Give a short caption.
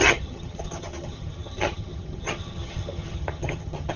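Chalk scraping and tapping on a chalkboard in scattered short strokes as dimension lines are drawn.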